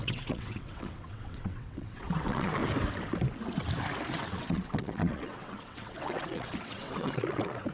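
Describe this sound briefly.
Fishing kayak being pushed off the sand and paddled out: paddle strokes, water swishing against the hull and knocks on the hull.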